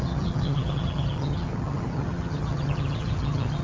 hünger, feldweg: weide - the city, the country & me: pasture, birds
birds, long grass rustling in the wind
the city, the country & me: may 7, 2011